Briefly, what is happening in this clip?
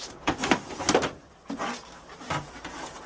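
Cushion-topped lid of a fiberglass cockpit storage hatch being lifted open and handled: a run of knocks and clatter.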